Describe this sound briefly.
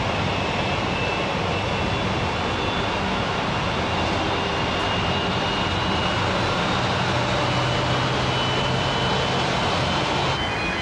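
Jet airliner engines running: a broad rumble with a thin turbine whine that slowly rises in pitch.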